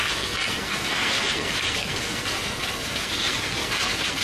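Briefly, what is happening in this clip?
Eating sounds close to the microphone: chewing and wet mouth smacks in irregular clusters, over a steady background hiss.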